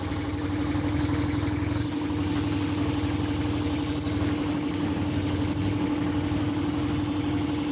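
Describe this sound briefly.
Air compressor running with a steady hum while a paint spray gun hisses.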